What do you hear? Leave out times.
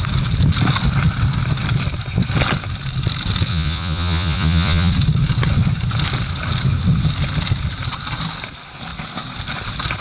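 Mountain bike descending a dusty dirt trail: tyres running over loose dirt and dry leaves, with the bike's chain and frame rattling and clicking over bumps. Wind rumbles on the microphone, swelling and easing with speed.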